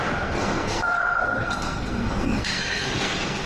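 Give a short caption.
Metal gym weights clanking.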